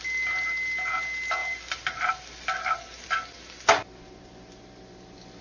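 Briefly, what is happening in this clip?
Minced garlic sizzling in hot oil in a nonstick frying pan while it is stirred with metal tongs.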